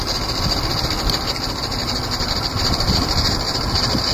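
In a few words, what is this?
rumble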